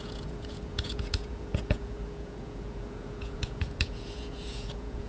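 Metal palette knife scraping and smearing thick paint across paper: soft, intermittent scrapes with a few small clicks of the blade, over a faint steady hum.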